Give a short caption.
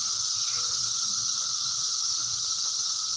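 Chorus of cicadas.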